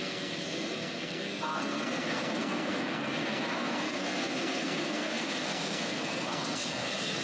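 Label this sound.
motorcycle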